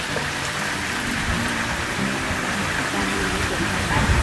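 Duck frying in hot oil, a steady sizzling hiss.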